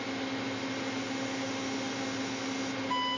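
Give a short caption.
Steady hum and hiss with no speech.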